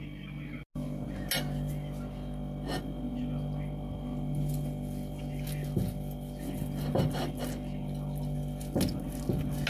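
Knife and fork cutting a piece of baked turkey on a china plate, with scattered sharp clinks of metal against the plate, the loudest about a second in. A steady low hum runs underneath.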